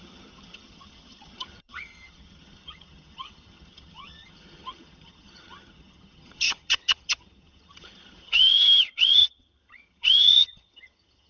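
Three loud, high whistles, two short ones close together and then a longer one, each rising and then holding: a hunter whistling to call his dogs. Before them come faint chirps and a quick run of four sharp clicks.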